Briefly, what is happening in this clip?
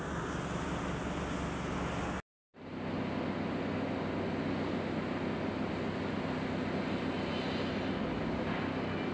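Forklift engine running with a steady drone.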